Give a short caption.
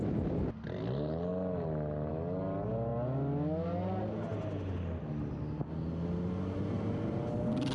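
Subaru WRX turbocharged flat-four heard from the hood while driving.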